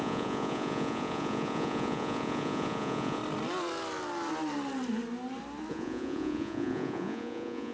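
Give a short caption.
Drag-racing sport-bike engines revving hard and running at high rpm: steady held pitches broken by several quick rising and falling rev sweeps.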